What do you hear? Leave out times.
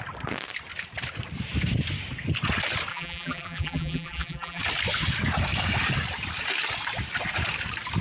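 Wind buffeting the microphone over water splashing and sloshing.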